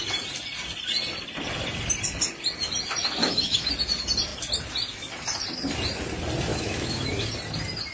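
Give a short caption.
European goldfinches twittering and chirping while they bathe in a shallow water dish, with repeated wing-fluttering and splashing in the water.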